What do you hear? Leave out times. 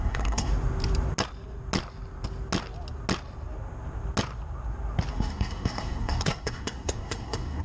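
Paintball markers firing in irregular single shots: a handful of loud, sharp shots close at hand among many fainter ones from farther across the field.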